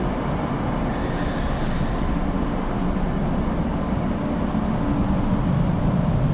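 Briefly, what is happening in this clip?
Steady running noise of a car being driven, a low engine and tyre rumble that stays even throughout.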